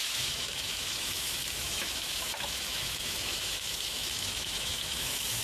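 Whole shell-on shrimp frying in butter and garlic in a pan: steady sizzling and crackling, with one sharp tick about two and a half seconds in.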